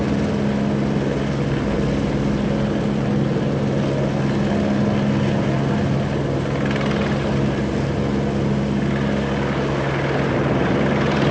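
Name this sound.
engine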